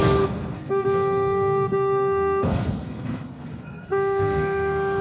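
Car horn held down in long blasts of one steady pitch, three times, each lasting a second or more with short breaks between. Loud noisy rushes of street noise come near the start and about two and a half seconds in.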